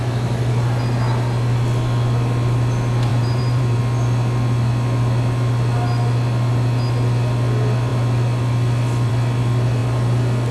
Cra., Medellín, Antioquia, Colombia - Lobby bloque 11, Universidad de Medellín
Descripción
Sonido tónico: Lobby bloque 11
Señal sonora: Maquinas dispensadoras
Grabado por Santiago Londoño Y Felipe San Martín
Antioquia, Región Andina, Colombia